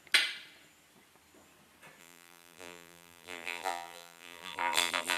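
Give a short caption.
Metal kitchen vessels and utensils being handled at the stove.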